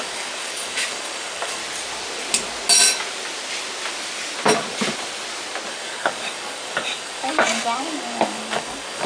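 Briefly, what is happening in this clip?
Kitchen utensils clinking, knocking and scraping against pots and dishes, with a few louder clatters, over a steady hiss.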